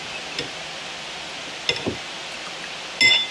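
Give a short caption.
Metal spoon clinking against a glass mixing bowl: a few light scattered clicks.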